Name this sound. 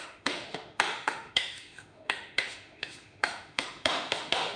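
spoon and bowl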